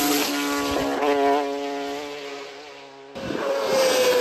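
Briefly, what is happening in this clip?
Racing motorcycles passing flat out at close range.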